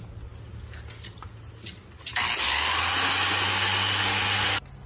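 Electric sander with a round pad running against hardened body filler, starting abruptly about two seconds in, running steadily for about two and a half seconds, then cutting off suddenly.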